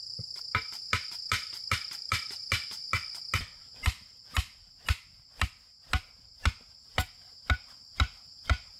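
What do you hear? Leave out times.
Steady high-pitched insect drone throughout.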